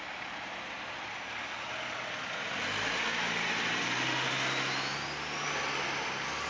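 Tractor-trailer concrete mixer truck driving past: diesel engine running with road noise, growing louder to a peak about halfway through as it passes. A thin whine rises in pitch over the last few seconds.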